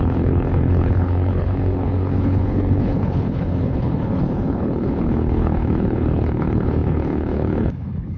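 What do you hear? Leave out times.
Racing kart engine running hard, heard close up from on board.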